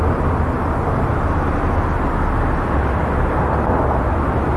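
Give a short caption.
Small tractor's engine running steadily at a distance as it works the field soil, heard as a low continuous rumble.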